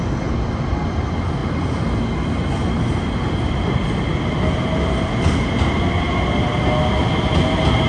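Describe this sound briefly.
JR West 227 series electric train pulling out, its motors giving a whine that rises in pitch as it gathers speed, over steady wheel-on-rail noise.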